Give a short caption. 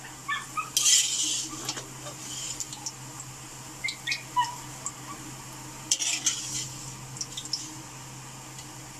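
A metal spatula scraping and clinking against a wok now and then as pieces of fried pork belly are scooped out of the rendered fat, over a steady low hum.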